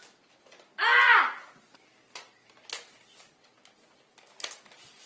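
A child's brief high-pitched shout about half a second in, the loudest sound, among a few sharp clicks from Nerf foam-dart blasters being handled and fired.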